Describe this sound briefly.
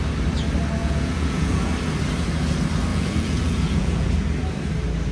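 Steady low background rumble.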